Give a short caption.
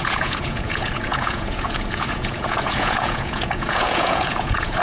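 Water splashing and running off a cast net as it is hauled out of shallow water, in irregular bursts over a steady low background noise; the sound starts abruptly just after the first moment of silence.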